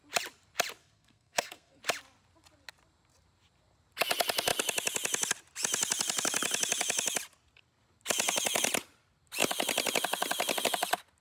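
Gel blaster firing: several single shots, then four long bursts of rapid automatic fire, then a few more single shots near the end.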